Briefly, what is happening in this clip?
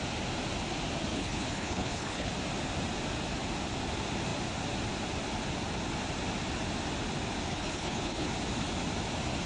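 Muddy floodwater of a river in spate rushing past in a steady, dense torrent.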